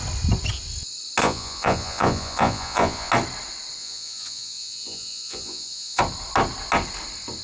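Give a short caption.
Wooden mallet striking a wood-handled steel chisel to cut a joint into a wooden roof beam.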